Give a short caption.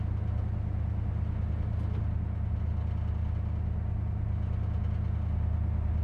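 1957 Ford Fairlane 500 Skyliner engine idling steadily in neutral.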